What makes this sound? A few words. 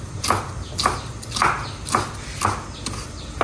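knife chopping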